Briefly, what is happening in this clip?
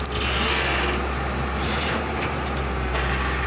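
Caterpillar 320CL long-reach excavator's diesel engine running steadily under working load.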